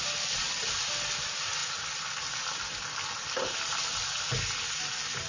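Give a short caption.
Beaten egg sizzling in hot oil in a nonstick frying pan as it is poured in and stirred with a wooden spatula, a steady frying hiss.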